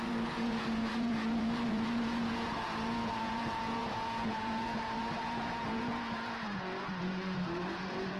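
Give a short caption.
Honda CRX engine held at high revs in a stationary front-wheel-drive burnout, the front tyres spinning and squealing; very loud throughout.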